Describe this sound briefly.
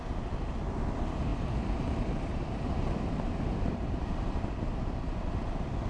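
Triumph Tiger 1200 GT Explorer motorcycle, with its inline three-cylinder engine, running steadily at road speed under a constant rush of wind on the microphone.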